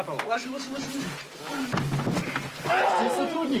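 Indistinct, strained shouting from several people at once during a scuffle as people are held down, voices overlapping with no clear words, louder in the second half.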